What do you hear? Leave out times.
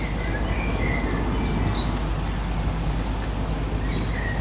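Outdoor ambience of small birds chirping and calling on and off over a steady low background noise.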